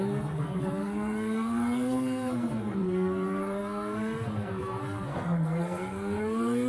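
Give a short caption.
Two-stroke snowmobile engine running hard during a ride, its pitch rising and falling as the throttle is let off and opened again.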